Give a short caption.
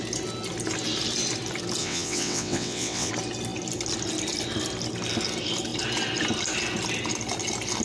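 Fresh milk pouring from a carton into a pot of macaroni and chicken, a quiet steady pour.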